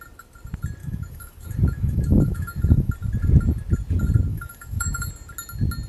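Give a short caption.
Small bells tinkling faintly and continuously in the distance, over repeated low rumbling gusts of wind on the microphone.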